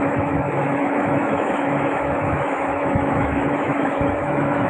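Speedboat engine running steadily while the boat moves along, with water washing along the hull.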